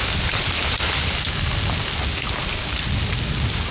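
Steady hiss with scattered sharp crackles and pops, the loudest about a second in.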